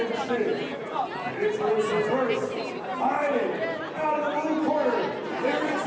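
Crowd chatter: several people talking over one another at once, with excited, overlapping voices and no single clear speaker.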